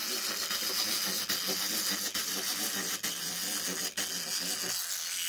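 Small plastic wind-up toy's clockwork motor whirring as the toy walks, with a few sharp clicks; it stops near the end.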